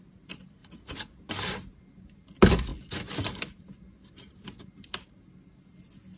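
A wooden model airplane handled on a paper-covered table: scattered light taps and clicks of wood, a short scrape or rustle of the paper, and one louder knock about two and a half seconds in, followed by a quick run of clicks.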